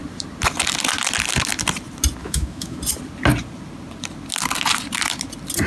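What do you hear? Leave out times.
Wrapper of an Upper Deck Portfolio hockey card pack crinkling and tearing as it is handled and opened by hand, in two stretches of rustling with a couple of sharper snaps.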